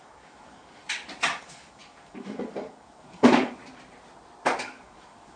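A few short knocks and clunks, four in all, the loudest about halfway through, with a brief scrape between the second and third.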